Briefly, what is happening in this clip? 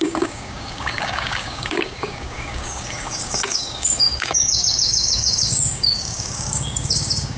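Mud clam shells knocking against each other and against an enamelled metal bucket as they are gathered.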